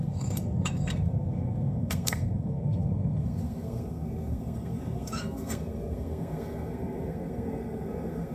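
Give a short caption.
Gas-fired melting furnace running with a steady low rumble, and a few sharp metal clinks as a steel tool is worked in the crucible of molten aluminum.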